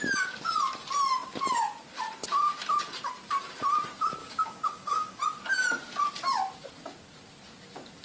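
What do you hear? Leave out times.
Border Collie whining.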